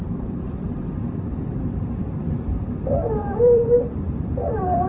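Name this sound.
train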